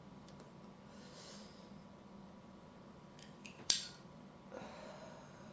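A few faint clicks, then one sharp loud click of a handheld lighter about two-thirds of the way in, followed by a soft breathy exhale of cigarette smoke.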